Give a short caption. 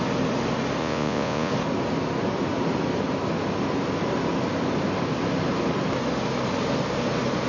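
Fire engine running steadily: a constant mechanical drone with a faint high hum.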